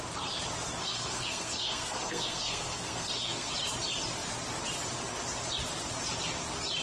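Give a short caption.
Gray squirrel chirping at a cat.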